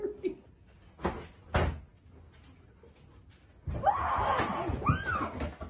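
Plastic wheelie-bin lid slamming, with a loud clattering commotion lasting about two seconds, preceded by two short knocks.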